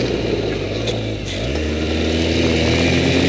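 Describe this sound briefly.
Snowmobile engine running under way.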